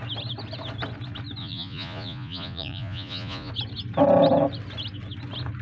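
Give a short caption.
A brood of young chicks peeping continuously, with rapid, overlapping high cheeps. Five louder, lower-pitched calls stand out.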